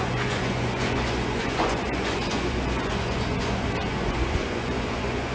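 Steady low hum of a quiet elevator lobby, with a few faint, irregular clicks from something nearby whose source isn't clear.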